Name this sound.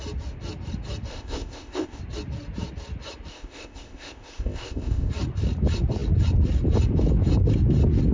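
hand saw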